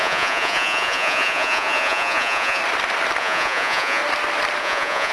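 Theatre audience applauding a curtain call: dense, steady clapping throughout.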